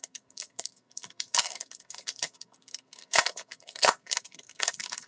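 The wrapper of a blind-packed desktop micro poster set being crinkled and torn open by hand, in quick irregular crackles with a few louder rustles about one and a half, three and a half and four seconds in.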